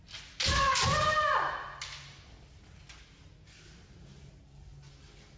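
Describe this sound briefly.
Kendo fighters' kiai.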